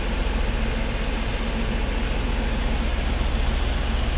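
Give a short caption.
2016 Ford Explorer engine idling steadily.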